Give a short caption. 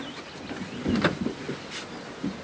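Steady wind hiss with several close knocks and rustles.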